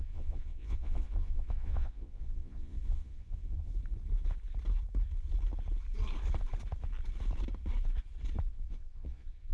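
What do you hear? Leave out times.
Boots crunching and thudding through deep, lumpy snow in quick, irregular steps, over a steady low rumble on the microphone.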